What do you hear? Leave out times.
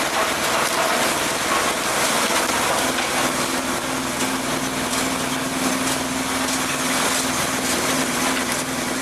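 Industrial wood crusher running steadily while shredding waste formwork boards, with scattered crackles of wood breaking over the machine noise.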